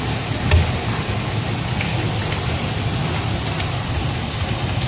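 Gram-flour pakoras deep-frying in hot oil, a steady sizzling hiss, with one light knock about 0.5 s in.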